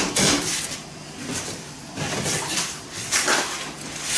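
Plastic vacuum-sealed bags of ground meat being handled on a kitchen counter: a few sharp crinkles and knocks, the loudest just before the end, with quieter rustling between.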